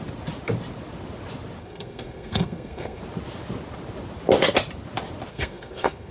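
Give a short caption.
Light clicks and taps of a plastic ink pad case being handled and opened on a craft desk.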